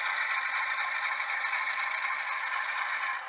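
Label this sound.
model train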